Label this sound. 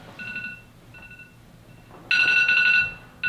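phone alarm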